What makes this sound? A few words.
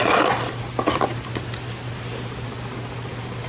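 plastic packaging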